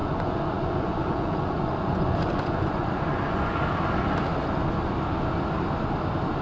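Steady engine and road noise inside a semi truck's cab moving at freeway speed, a low rumble with a faint steady drone.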